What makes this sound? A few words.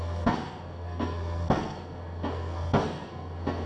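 pile driver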